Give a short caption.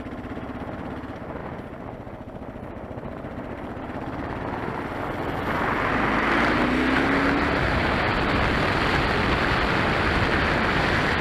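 Wind rushing over the microphone and a Kawasaki KLR650's single-cylinder engine while riding.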